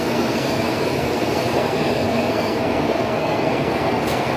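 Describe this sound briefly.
N700A Shinkansen train departing from a station platform, its cars rolling past with a steady running noise and a low hum.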